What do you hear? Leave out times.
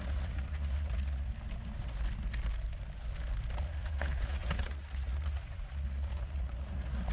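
Mountain bike ridden at speed on a dirt and gravel forest road: a steady low rumble of tyre and wind noise, with scattered sharp clicks and rattles.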